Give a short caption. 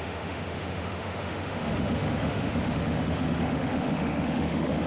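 Hummer H1 engine running as the truck drives off-road, under a steady rushing hiss.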